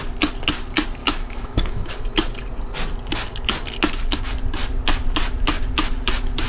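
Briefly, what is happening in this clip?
A hand trigger spray bottle pumped over and over in quick succession, each squeeze a short click and spritz, spraying rust converter onto a rusty steel floor pan.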